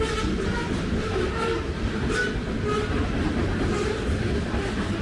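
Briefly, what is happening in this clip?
Covered hopper cars of a freight train rolling past: a steady, loud rumble of steel wheels on rail.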